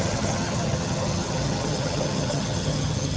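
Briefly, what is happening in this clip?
Steady low rumbling background noise with no distinct events.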